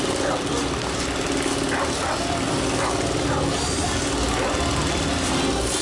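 Electric pedestal fan running close up: a steady hum over the rush of blown air, with an uneven low rumble.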